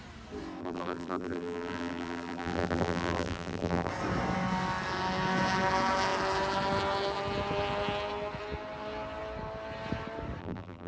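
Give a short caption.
Street-legal drag cars running the quarter-mile: engines revving up under hard acceleration.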